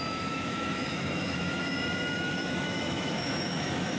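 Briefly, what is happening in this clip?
Tesla small drive unit's electric motor and reduction gears on a test bench, whining in several pitches.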